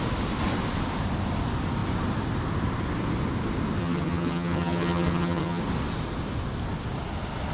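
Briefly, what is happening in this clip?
Ocean surf breaking and foamy wash running up over the sand, a steady rushing noise that swells and eases.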